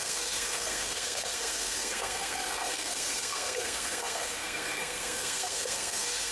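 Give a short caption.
Handheld bidet sprayer spraying water in a steady hiss, with small swells in level.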